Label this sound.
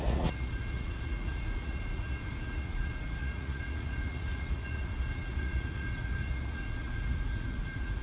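crossing bell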